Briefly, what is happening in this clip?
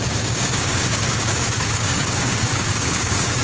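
A vehicle engine running steadily at idle under a constant wash of noise, with no distinct events.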